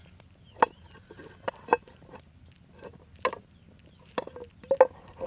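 About seven scattered sharp clicks and knocks at irregular intervals, from a small wood cooking fire and the aluminium saucepan of milk sitting on stones over it.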